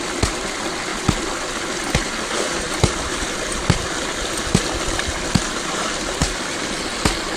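Stream water running over rocks, with a sharp knock or slap repeating evenly a little more than once a second, stopping near the end.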